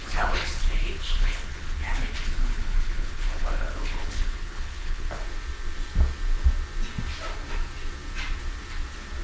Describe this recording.
Between Schwabacher Building and former Scandinavian-American Bank (Yesler Building). Group heads towards walk-in vault. Standing directly underneath purple glass in sidewalk. "Bill Speidel's Underground Tour" with tour guide Patti A. Stereo mic (Audio-Technica, AT-822), recorded via Sony MD (MZ-NF810).